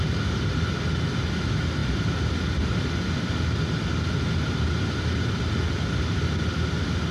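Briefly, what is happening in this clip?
Car cabin noise while driving: a steady low rumble of road and engine noise with a thin, constant high whine above it.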